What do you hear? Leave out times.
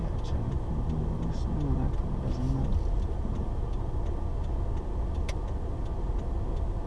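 Car engine and road rumble heard from inside the cabin, low and steady, as the car idles and creeps forward in slow traffic.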